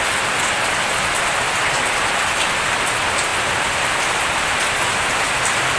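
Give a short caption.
Steady rain falling on a grassy lawn, leaves and puddles: an even hiss with scattered close drops ticking.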